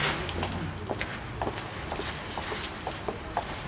weinbergsweg, wind
17.03.2009 20:25 wind in der fassadenabdeckung am gegenüber liegenden haus, blätter, schritte // wind in the facade coverage, leaves, steps
Berlin, Germany, 17 March 2009